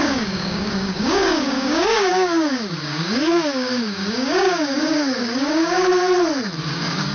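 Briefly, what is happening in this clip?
Racing quadcopter's EMAX RS2205 2300 kV brushless motors with DAL 6045 props whining, the pitch swinging up and down again and again with the throttle.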